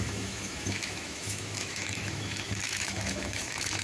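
Metal spatula scraping and clicking against an aluminium kadai while stirring a thick masala paste, over a low hum. Near the end, crackling clicks as a spice packet is crinkled and shaken over the pan.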